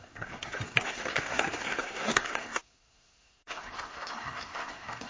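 Audience applauding, a dense patter of many hands clapping; it cuts out abruptly for most of a second about halfway through, then carries on.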